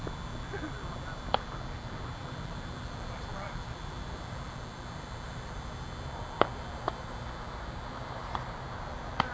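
Softball field ambience under a steady low rumble, with faint distant voices and a few sharp knocks; the loudest knock comes about six and a half seconds in, followed by a smaller one.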